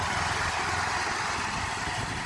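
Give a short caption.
Engine of an 18 HP four-wheel-drive power weeder running.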